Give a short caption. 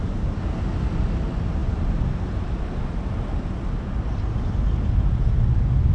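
Road traffic on a wide urban street: cars and trucks passing.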